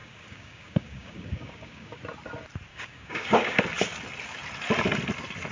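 Water being poured and splashed from a pan full of potatoes into a steel bowl, with the potatoes knocking against the metal. There are a few sharp knocks in the first three seconds, then two louder spells of splashing and clatter.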